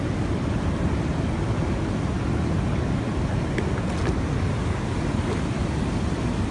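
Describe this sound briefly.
Fast, swollen river water rushing over and between rock slabs at a waterfall: a steady, full, deep rush of water.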